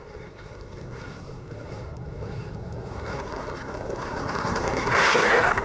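Skateboard wheels rolling over asphalt, growing louder as the board comes closer, with a low steady hum underneath. Near the end comes a loud rough scraping burst lasting under a second.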